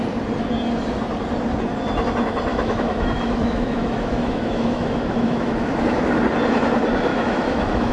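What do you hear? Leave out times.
BNSF intermodal freight train rolling past: a steady rumble and clatter of steel wheels on the rails from a long string of double-stack container and trailer cars.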